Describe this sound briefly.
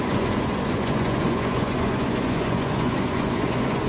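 Plastic rope-twisting machine running steadily: the whirr of belt-driven pulleys and spinning winding spools, with a steady high whine over a low hum.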